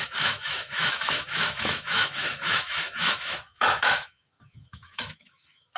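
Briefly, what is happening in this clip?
Wooden board being handled and broken out by hand after routing: intermittent scraping, rubbing and cracking of wood.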